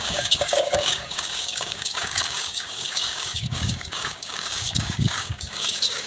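Watermelon seeds coated with a pink seed-treatment powder being stirred and scooped by hand with a small plastic container in a metal basin: a continuous dry rattle and rustle of seeds sliding over each other and scraping the metal, with a couple of short low sounds about four and five seconds in.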